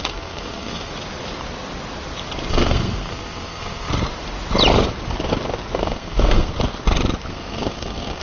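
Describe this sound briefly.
House sparrows at a mesh seed dish: scattered pecking taps and rustling.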